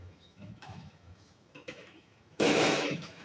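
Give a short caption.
Gloved hands working electrical cable along plastic wiring trunking: scattered light clicks and rustles.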